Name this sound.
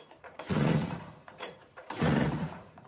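recoil starter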